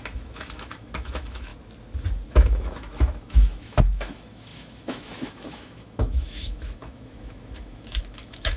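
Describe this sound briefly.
Hands handling a cardboard trading-card hobby box and its foil-wrapped packs.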